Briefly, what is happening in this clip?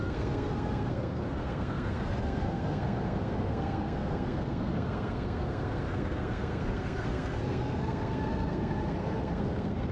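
Traxxas Spartan RC boat's 1600kv brushless motor whining under throttle over a rush of water and wind, heard from on board. The whine's pitch steps up and down with the throttle.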